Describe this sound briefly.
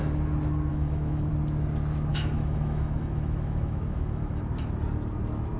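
Steady low hum of large ship machinery, a constant drone with a few faint taps over it.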